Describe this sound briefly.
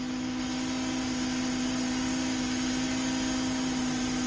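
Racing hovercraft engine heard from on board. It runs low and uneven.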